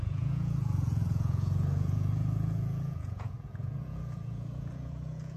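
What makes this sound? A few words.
motorcycle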